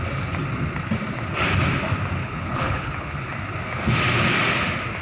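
Container truck running low while it manoeuvres, with two short loud hisses of released air from its air brakes, about one and a half seconds in and again about four seconds in, the second one longer and louder.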